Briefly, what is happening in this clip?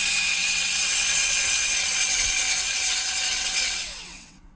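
Handheld electric drill drilling out the rivet that holds a diecast toy car's base. It gives a short burst.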